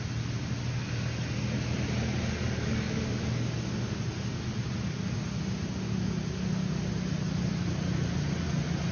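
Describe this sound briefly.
A steady low rumble with an even hiss over it. It stays level throughout, with no distinct calls or knocks.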